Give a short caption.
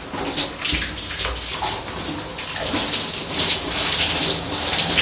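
Shower running: water spraying and splashing unevenly, with many small irregular splashes.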